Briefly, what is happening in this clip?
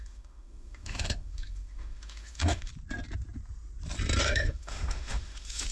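Hollow concrete blocks being set down and shifted into place on stony ground: irregular knocks, clinks and scrapes of block against block and against stone, with a few sharper knocks standing out.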